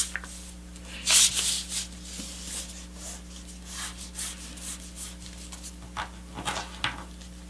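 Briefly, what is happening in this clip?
Sheet of paper being folded and creased by hand: faint rustling and sliding of paper, with a few short crinkles scattered through.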